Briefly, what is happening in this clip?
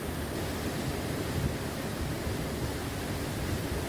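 Huibang Falls, a tall waterfall, pouring down a rock face into a pool: a loud, steady rush of falling water that never changes.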